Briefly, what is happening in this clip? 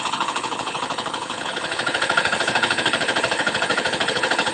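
Two-wheel hand tractor's single-cylinder diesel engine running under load while plowing a paddy, a fast, even chugging.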